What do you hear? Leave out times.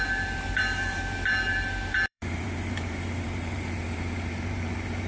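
NJ Transit GP40PH-2 diesel locomotive running with a heavy low engine drone.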